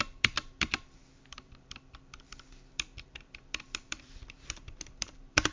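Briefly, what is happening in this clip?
Massdrop CTRL mechanical keyboard with Kailh Halo Clear tactile switches and double-shot PBT keycaps being typed on: several fast runs of key clacks, with slower single key presses and short pauses between.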